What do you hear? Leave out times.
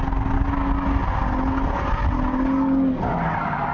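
Nissan 350Z drifting, heard from inside the cabin: the engine is held at high revs that keep rising and dropping while the tyres squeal and skid without let-up, smoking the tyres.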